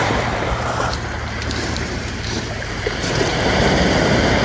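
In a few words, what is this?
ocean waves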